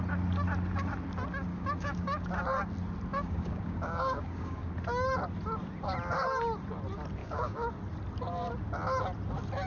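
Gulls calling: a steady chatter of short, repeated calls, with louder calls coming in bunches from about four seconds on.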